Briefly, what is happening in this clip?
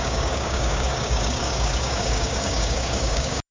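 Scania R144 460's 14-litre V8 diesel engine idling steadily.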